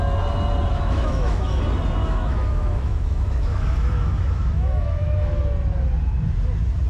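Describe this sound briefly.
Staged earthquake effect on a studio-tour set.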